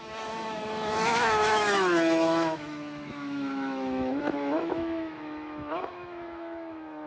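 A racing motorcycle at full throttle passing at very high speed. The engine note builds, peaks and drops in pitch as it goes by, then fades into the distance with a few quick flares in revs.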